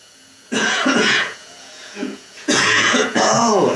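A man coughing and clearing his throat in two loud bouts about two seconds apart.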